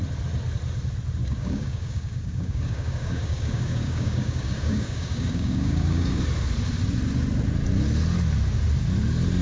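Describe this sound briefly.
Quad (ATV) engines running in a mud pit: a steady low engine rumble.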